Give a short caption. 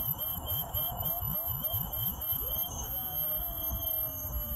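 Steady high-pitched insect chorus, several unbroken trilling tones at once, with the faint scraping of a Morakniv Bushcraft Black knife shaving curls off a wooden stick.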